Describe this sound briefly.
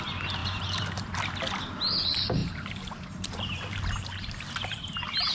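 Kayak drifting and paddling on the river current.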